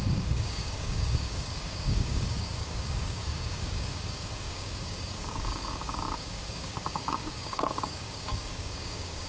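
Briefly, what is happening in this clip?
Outdoor ambience with a steady high cricket trill and a low rumble. A few sharp clicks stand out.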